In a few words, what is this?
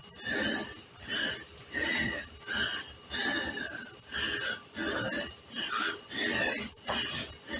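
breathing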